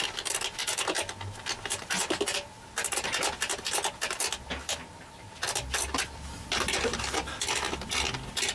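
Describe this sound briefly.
Ratchet wrench clicking in quick runs as the nuts holding the scooter seat are tightened, with brief pauses between runs.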